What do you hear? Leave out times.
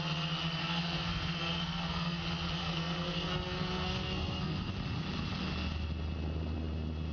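Quadcopter's electric motors and propellers heard from the craft's own onboard camera as it lifts off and climbs: a loud, steady buzz with a high whine.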